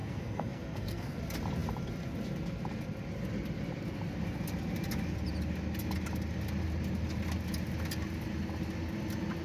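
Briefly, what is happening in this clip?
Motor vehicle driving: a steady low engine and road rumble.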